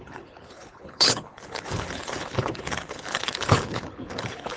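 Plastic bait packaging crinkling and rustling as it is handled. A sharp knock with a brief ringing comes about a second in, and a louder click near the end.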